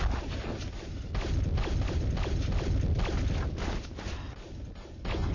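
Film-soundtrack gunfire: a dense, rapid volley of shots with heavy low booms. It eases off about four seconds in and ends in a last loud burst near the end.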